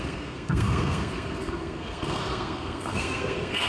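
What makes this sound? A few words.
badminton rally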